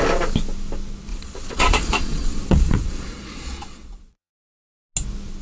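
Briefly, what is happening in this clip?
Small clicks and taps from handling metal tweezers over a silicone work mat, with a steady low hum behind them.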